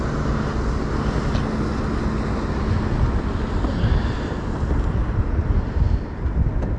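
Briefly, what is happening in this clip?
Steady wind buffeting the camera's microphone on a fishing kayak: a low rumble with a rushing hiss.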